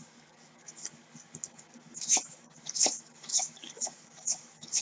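1989 Score football trading cards being thumbed through one by one in gloved hands, each card sliding off the stack with a short papery swish. The swishes are faint for the first two seconds, then come about one every half to three-quarters of a second.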